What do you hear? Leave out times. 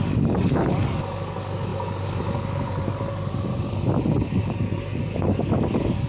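JCB 3DX backhoe loader's diesel engine running steadily at a distance, a low hum.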